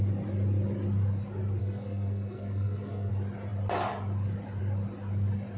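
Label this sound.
hum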